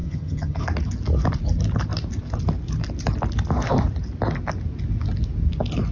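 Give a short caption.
Pomeranian chewing and smacking food taken from a spoon.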